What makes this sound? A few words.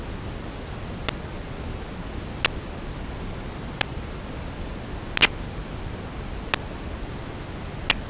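clicks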